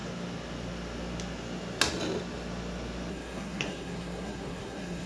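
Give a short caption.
Metal ladle working hot milk in a metal saucepan, clinking sharply against the pot about a dozen times at irregular intervals. A steady low hum runs underneath.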